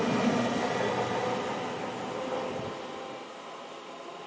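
Passenger multiple-unit train passing close along the platform: a loud rushing rumble with a steady whine from its traction equipment. About three seconds in it drops off sharply and dies away to a fainter rumble as the train moves off.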